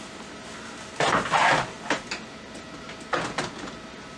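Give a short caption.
Someone rummaging through kitchen cupboards and drawers for a screwdriver: scattered knocks and rattles.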